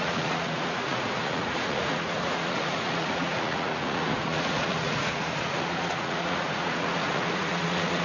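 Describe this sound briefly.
Ocean surf washing onto a sandy beach: a steady rushing of waves that swells slightly now and then.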